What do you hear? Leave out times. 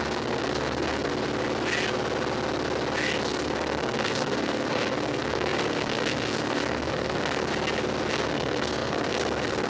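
Diamond DA20 Eclipse's four-cylinder Continental engine and propeller running steadily in flight, heard as a loud, even drone inside the cockpit.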